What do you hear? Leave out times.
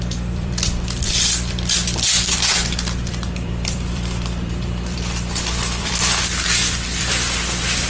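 Foil trading-card pack wrappers crinkling and tearing open in short bursts.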